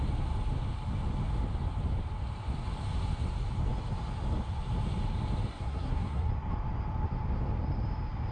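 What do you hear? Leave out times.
Wind and road noise on a bicycle-mounted camera while riding, a steady loud rumble with a thin constant whine underneath.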